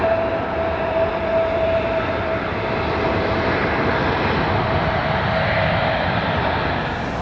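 Jet airliner engines at takeoff power: a loud, steady rumble with a thin whine that fades out about two and a half seconds in.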